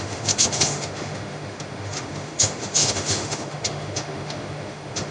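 Scissors making short, irregular snips through thin paper as the corners of a folded paper envelope are rounded off, with light rustling of the paper between cuts; the sharpest snip comes about halfway through.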